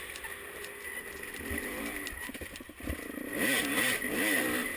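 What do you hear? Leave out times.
Dirt bike engine being ridden over rough trail, its pitch rising and falling with the throttle.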